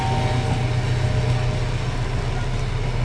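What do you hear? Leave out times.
SU42 diesel locomotive working under power as it pulls a train of double-deck coaches away, its steady low engine drone slowly fading as the train recedes.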